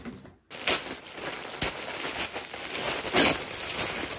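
Crinkling and rustling of packaging being handled and opened, irregular, with louder crackles about a second in and again near the end.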